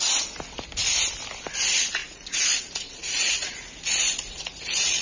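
Stick broom of thin coconut-leaf midribs sweeping a dirt road: a swish with each stroke, about seven strokes a little under a second apart.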